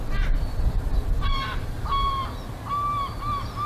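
Gull calling: a few longer harsh calls, then from about three seconds in a run of short arched calls at about three a second, over wind rumbling on the microphone.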